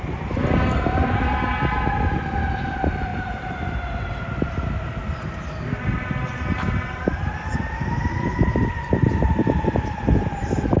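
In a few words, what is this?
siren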